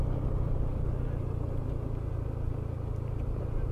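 Motorcycle engine running steadily at cruising pace, with wind and road noise from riding.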